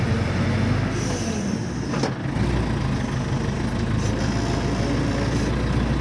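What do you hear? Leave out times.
Hydra crane's diesel engine running under load as the crane drives along the road, heard from inside its cab.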